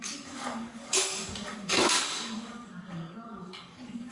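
Caulking gun clicking as its trigger is worked, squeezing silicone onto the underside of a shower tray: a sharp click about a second in, then a quick double click about a second later.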